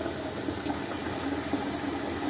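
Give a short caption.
Water from a kitchen tap running steadily into a stainless steel teapot, filling it.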